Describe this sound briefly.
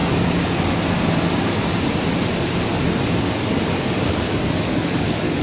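Steady outdoor background noise: an even rush with a faint low hum underneath, and no distinct events.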